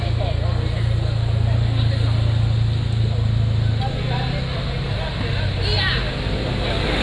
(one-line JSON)
{"title": "本福村, Hsiao Liouciou Island - Near the grill", "date": "2014-11-01 19:46:00", "description": "in front of the temple, Near the grill", "latitude": "22.35", "longitude": "120.38", "altitude": "33", "timezone": "Asia/Taipei"}